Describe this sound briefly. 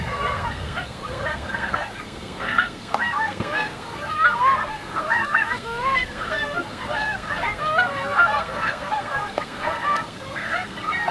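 Large flocks of Canada geese honking overhead in a constant, overlapping clamour of many calls.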